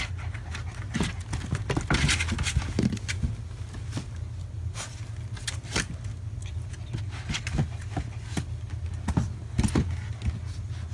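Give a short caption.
Five-week-old German Shepherd puppies shifting about in their bedding: scattered small scratches, scrapes and clicks over a steady low hum.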